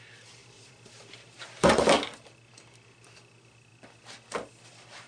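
Protective gear (respirator mask, face shield, ear muffs) being pulled off and set down on a wooden workbench: rustling and handling noise, with one loud knock about two seconds in and a few lighter knocks near the end.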